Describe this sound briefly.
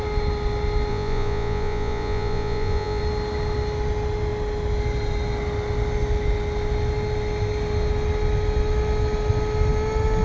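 Motor and propeller of a radio-controlled Slowboat Water Maiden seaplane running with a steady whine.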